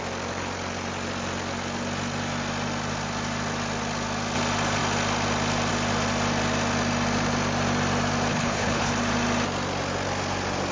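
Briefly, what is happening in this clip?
1969 Ford 4000 tractor's three-cylinder engine running steadily while the tractor pushes snow.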